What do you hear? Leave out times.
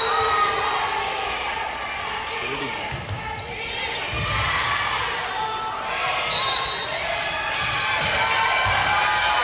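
Indoor volleyball match sounds echoing in a large gym.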